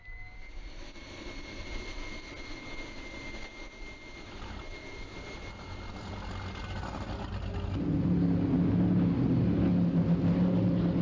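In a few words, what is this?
powerboat engine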